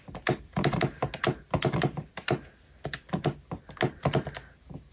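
Calculator keys pressed one after another in quick, uneven taps, about three or four a second, as a long sum is keyed in.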